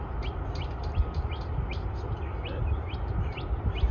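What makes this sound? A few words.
bird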